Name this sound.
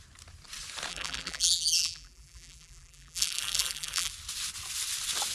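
plastic bag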